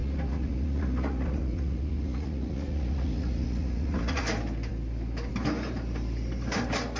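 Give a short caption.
Hitachi Zaxis 110 excavator's diesel engine running steadily while the hydraulic arm works the bucket, with irregular clicks and knocks coming in clusters as the bucket presses and smooths wet mud.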